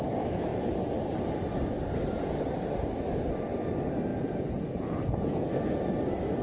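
Heavy surf breaking and washing up onto the beach, a steady loud rushing rumble.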